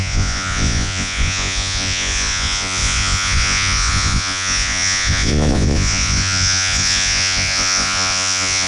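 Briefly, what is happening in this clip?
Steam locomotive approaching, a steady hiss of steam with a low rumble, growing louder as it nears.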